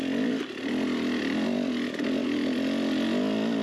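KTM 300 EXC TPI single-cylinder two-stroke enduro engine pulling under throttle on a hill climb, its note wavering with the throttle and dipping briefly about half a second in.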